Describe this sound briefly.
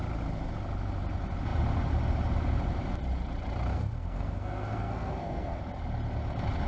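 Piper J-3 Cub's four-cylinder Continental engine and propeller running at low power while the plane taxis.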